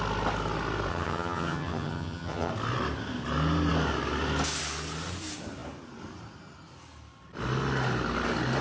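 Semi-truck's diesel engine revving up and down as the rig maneuvers, with a brief hiss about four and a half seconds in. The engine fades, then comes back abruptly near the end.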